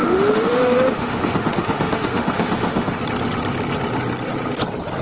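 A fishing boat's motor running as the boat is driven, with a whining tone in it rising in pitch over about the first second.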